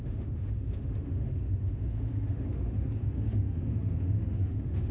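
Steady low rumble of engine and road noise heard from inside a motorhome's cab while it is being driven, with a few faint clicks.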